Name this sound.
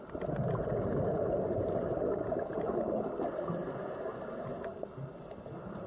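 scuba bubbles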